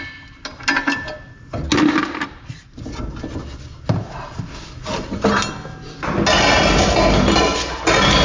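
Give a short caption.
Ratchet wrench clicking as bolts on a planter row-unit mounting bracket are turned, with short metal clanks in between.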